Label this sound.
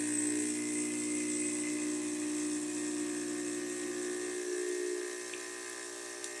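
espresso machine pump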